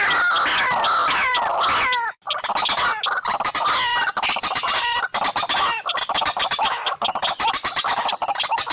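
Bird-lure recording of white-breasted waterhen and slaty-breasted rail calls, loud and close. A string of falling notes repeats about three times a second and breaks off about two seconds in. A fast, harsh run of clicking notes follows.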